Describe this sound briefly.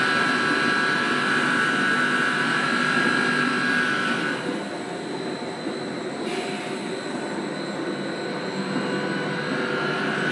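Automatic bucket filling line running.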